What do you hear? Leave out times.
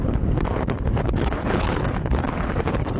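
Heavy wind buffeting on the microphone of a camera on a motorcycle riding at speed: a steady low rush broken by constant short gusty crackles.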